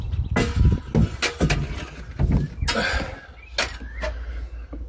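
A series of irregular knocks and scuffs, a few of them sharp, over a steady low rumble.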